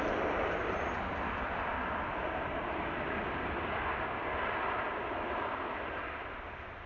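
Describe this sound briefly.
Airbus A330-300 jet engines running with a loud, steady rushing noise as the airliner rolls along the runway.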